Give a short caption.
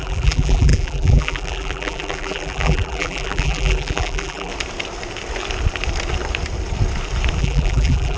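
Gravel bike tyres crunching over a loose gravel road, with small stones popping and ticking against the tyres and frame, and wind buffeting the microphone in uneven gusts.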